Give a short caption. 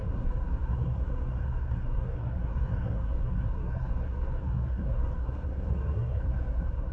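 Semi truck driving on the road: a steady low engine drone and road rumble, with a few constant hums above it.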